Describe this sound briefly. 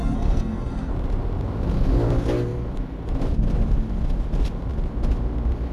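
Car driving on a rural road, heard from inside the cabin: steady road and engine rumble with light rattles.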